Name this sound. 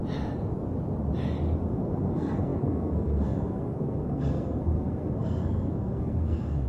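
breathing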